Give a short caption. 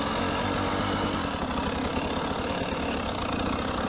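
Motorcycle engine running under changing throttle, its revs rising and falling.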